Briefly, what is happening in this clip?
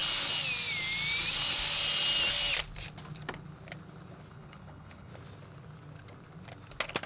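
Cordless drill spinning up briefly.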